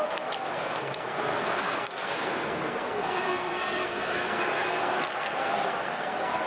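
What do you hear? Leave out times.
Ice hockey arena crowd: a steady din of many spectators' voices, with a few sharp clicks from the play on the ice.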